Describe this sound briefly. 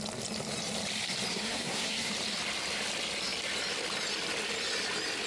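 Liquid weed-tea fertiliser poured from a bucket through a plastic mesh sieve into a plastic tub.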